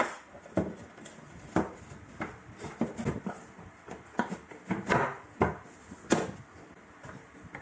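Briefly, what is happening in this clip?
Wooden toe-kick board being fitted under cabinets, its plastic plinth clips snapping onto the cabinet legs: a run of irregular wooden knocks and clicks over a steady hiss.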